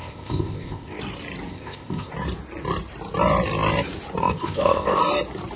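Domestic pigs grunting in a pen, with two louder, higher squeals, one about halfway through and one near the end.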